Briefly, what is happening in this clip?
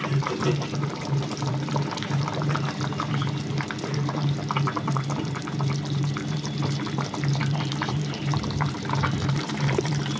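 Fish curry with taro and potato boiling hard in a pan: a steady bubbling and popping, over a low pulsing hum.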